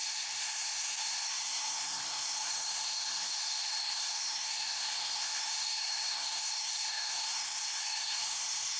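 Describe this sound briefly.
Dearling 3-in-1 cordless lady shaver with its foil shaver head fitted, its small electric motor running with a steady high whine while it is drawn over arm hair.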